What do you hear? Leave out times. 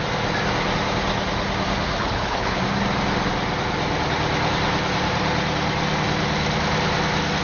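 Diesel engine of an American cabover semi-truck running at low revs as the truck pulls slowly away with its trailer, the engine note rising a little now and then. A few short air hisses sound over it, typical of truck air brakes.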